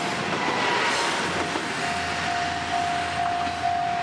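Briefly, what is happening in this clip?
A level-crossing warning bell rings in a steady repeating rhythm.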